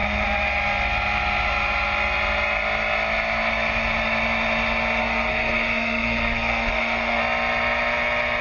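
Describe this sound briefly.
Sport motorcycle engine heard from an onboard camera, its note rising and falling with the throttle through the bends, with a few gear changes, over steady wind noise on the microphone.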